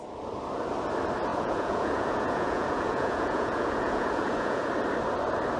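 Waterfall cascade rushing and splashing onto rocks, a steady even roar that swells up over the first second and then holds.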